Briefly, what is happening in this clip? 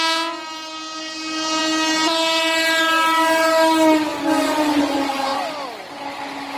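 Locomotive horn sounding as a train approaches.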